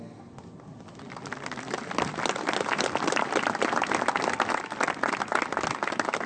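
The marching band's held chord dies away, and about a second and a half in an audience breaks into applause that builds to a dense clapping.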